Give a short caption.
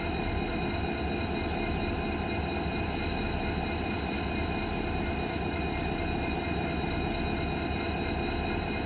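Two EMD diesel-electric locomotives, a WDG-4D and a WDG-4, idling together. Each runs a two-stroke V16 engine, and the sound is a steady, even engine rumble with a constant high whine over it.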